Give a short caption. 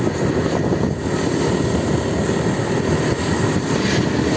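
Motorcycle being ridden at a steady cruise: the engine's even drone mixed with wind and road noise, with no change in speed.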